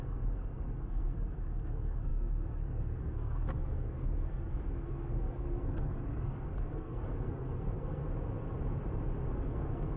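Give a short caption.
Steady road noise of a moving car heard from inside the cabin: a low engine and tyre rumble, with a few faint ticks.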